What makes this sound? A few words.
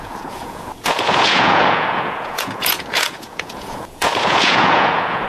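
rifle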